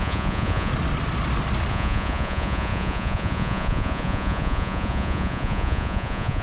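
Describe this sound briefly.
Street traffic: car and truck engines running at low speed as vehicles move past, with a steady low rumble.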